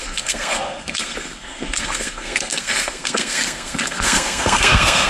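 Footsteps on the forest floor, an irregular scatter of small crackles and snaps from leaf litter and twigs underfoot, with a louder rustle near the end.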